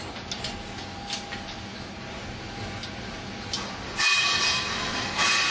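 Light metal clicks and scrapes as a bolt and nut are fitted at a corner joint of painted metal frame strips, with two louder metallic rasps about four and a half and five and a half seconds in.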